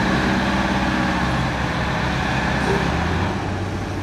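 A heavy engine or large machine running steadily, with a dense mechanical noise over a low hum; the hum shifts slightly about three seconds in.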